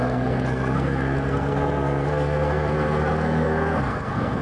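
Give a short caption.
Kawasaki Z1000's inline-four engine through a newly fitted four-into-one exhaust, under way at moderate revs.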